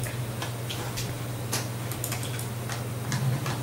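Scattered faint clicks and small taps, several a second at irregular spacing, over a steady low electrical hum in a courtroom microphone feed.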